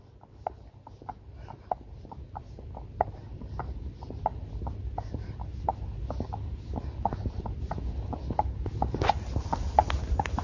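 A Friesian horse's hooves clip-clopping on an asphalt path at a walk, an even beat of about three hoof strikes a second, growing louder.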